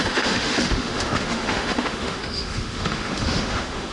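A mountain bike rolling down a rough dirt trail: steady tyre noise with irregular clicks, knocks and rattles from the chain and frame.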